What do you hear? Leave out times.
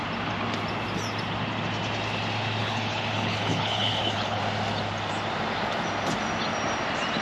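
Steady rumble of road traffic, with small birds chirping high over it in short repeated calls.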